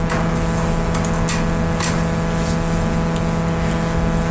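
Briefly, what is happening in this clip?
Steady low electrical hum with hiss.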